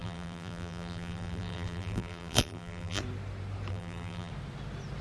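Small handling clicks from a circular saw's carbon brush and spring against the saw's metal housing. One sharp click comes about two seconds in, with a couple of fainter ticks around it, over a steady low background hum.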